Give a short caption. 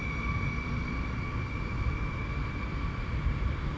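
Stadler FLIRT electric multiple unit running.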